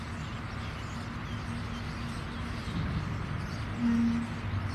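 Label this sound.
starling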